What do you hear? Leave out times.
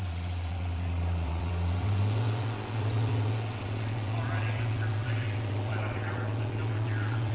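John Deere diesel farm tractor pulling a weight-transfer sled at a tractor pull.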